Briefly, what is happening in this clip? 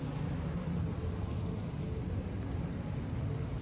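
City street ambience: a steady low rumble of road traffic.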